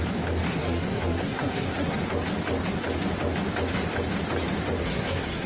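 PY-950 roll-fed die-cutting machine running at speed, its press cycling in a steady rhythm of about three strokes a second as it cuts paper-plate blanks from the paper web.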